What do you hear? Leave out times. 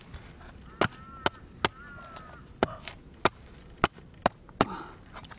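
A machete chopping open a green coconut: many sharp, separate strikes into the husk, spaced irregularly.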